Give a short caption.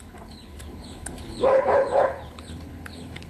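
Poultry calling.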